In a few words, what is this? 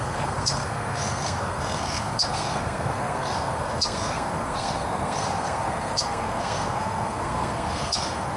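bird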